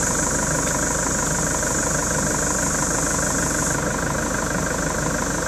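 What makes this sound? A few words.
cicada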